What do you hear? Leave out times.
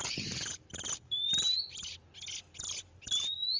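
Oriental magpie-robins giving breeding-condition calls, as used in a lure recording.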